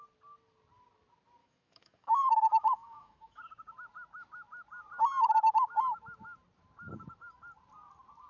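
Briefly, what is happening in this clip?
Zebra dove (perkutut) cooing.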